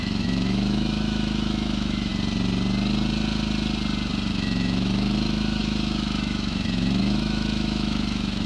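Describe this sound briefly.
Firman 2100-watt inverter generator's small engine running steadily at idle.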